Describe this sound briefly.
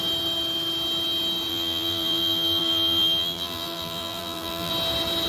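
CNC router spindle running with a steady whine as the bit cuts through a wood sheet.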